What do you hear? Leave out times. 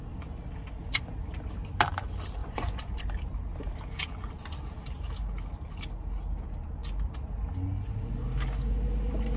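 Close-up chewing of a mouthful of spicy chicken sandwich, with scattered wet mouth clicks and smacks over a low steady hum.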